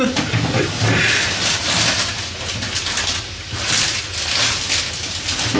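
Kitten smacking, licking and chewing at its mouth with small wet clicks and rasps, trying to free something caught in its teeth. There is a brief vocal sound right at the start.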